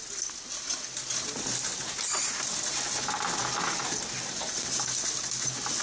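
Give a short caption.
Djungarian dwarf hamsters running in a plastic exercise wheel: the wheel clicks and rattles irregularly as it spins, with the scurry of small feet on the plastic.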